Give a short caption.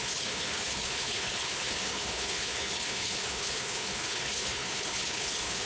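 Chicken pieces frying in a stainless-steel pan, sizzling steadily.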